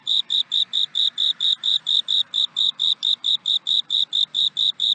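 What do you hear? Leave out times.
Cricket chirping.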